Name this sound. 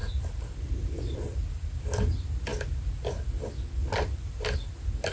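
model log splitter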